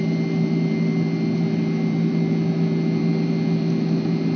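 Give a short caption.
Cabin noise of a Boeing 767-300ER in cruise from a window seat by the wing: a loud, steady jet engine drone carrying several steady tones.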